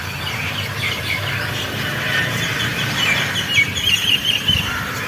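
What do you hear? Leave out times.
Birds chirping and calling over a steady low background hum.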